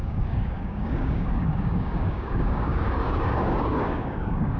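Steady rush of wind on the camera microphone and rolling bicycle noise while riding, with a louder swelling rush between about three and four and a half seconds in.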